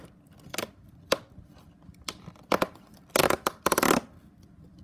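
Fingers tapping and picking at a perforated cardboard advent calendar door, making a few sharp clicks. About three and a half seconds in, the card tears open in two short rips.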